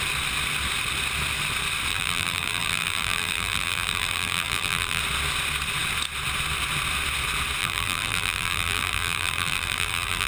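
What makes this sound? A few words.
car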